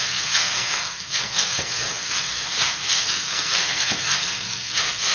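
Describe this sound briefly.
Plastic-gloved hand kneading marinated chicken breast in a glass bowl: the thin plastic glove crinkling steadily along with wet squelching of the meat, and a few faint knocks.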